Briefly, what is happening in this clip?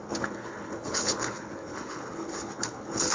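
Scattered light clicks and taps of handling on a workbench.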